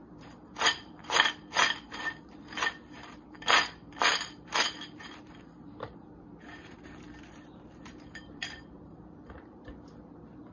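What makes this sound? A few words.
fried food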